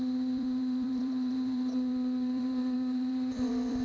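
Beaver HDZero CNC router's spindle running with a steady whine, its pitch holding level, with a small change in its overtones about three and a half seconds in.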